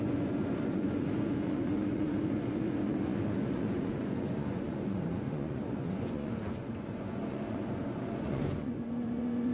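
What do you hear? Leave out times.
Lotus Exige Cup 430's supercharged 3.5-litre V6 running hard on track, its note climbing steadily and dropping sharply at each upshift.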